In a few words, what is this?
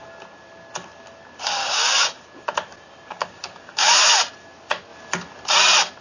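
power driver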